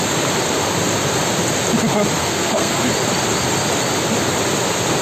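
Steady rush of a river flowing over rocks, with a short voice sound about one and a half seconds in.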